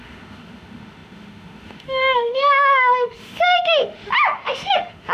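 High-pitched wordless cries. About one and a half seconds in comes one long held cry, followed by four shorter ones that each rise and fall.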